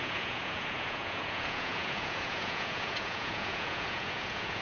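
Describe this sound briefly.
Heavy rain pouring steadily in a storm.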